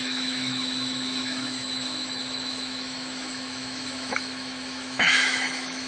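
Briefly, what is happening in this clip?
Steady whir of a hot air rework station blowing air with a constant hum, while a capacitor is heated off a phone logic board.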